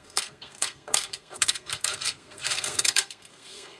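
Small 3D-printed plastic parts clicking and clattering against the textured steel print sheet of a Prusa Mini 3D printer as they are picked off the bed, a quick run of clicks that eases off near the end.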